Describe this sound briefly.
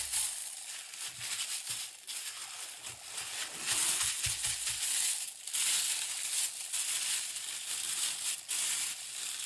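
Continuous crinkling and rustling as something is handled, full of small crackles, with a few dull low bumps.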